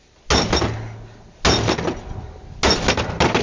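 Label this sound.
hammer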